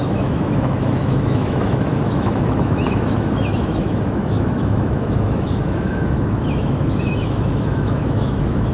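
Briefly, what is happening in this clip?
Distant diesel locomotives of a Norfolk Southern freight train droning with a steady low hum that grows slowly louder as the train approaches. Short bird chirps sound over it.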